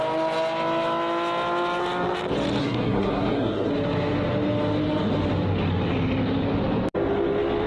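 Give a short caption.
Race car engines at high revs, the pitch climbing through the gears and dropping at each shift, one car after another passing trackside.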